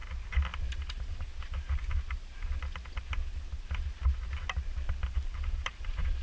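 Mountain bike rolling over sand and loose gravel, with scattered sharp clicks and rattles from the tyres and bike, the loudest about four and a half seconds in and again near the end. Wind rumbles on the camera microphone underneath.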